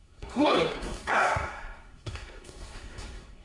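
Jack Russell terrier barking twice during play, two loud barks about half a second apart near the start, the first falling in pitch.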